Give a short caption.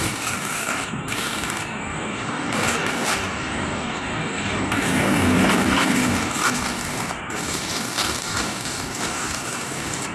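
Electric arc welding on a steel pipe: the arc crackling steadily.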